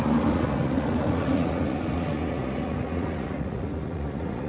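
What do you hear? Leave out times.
Airplane passing overhead.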